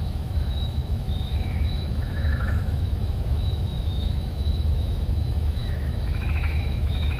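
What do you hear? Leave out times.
Night-time swamp chorus: a steady, pulsing high-pitched trill.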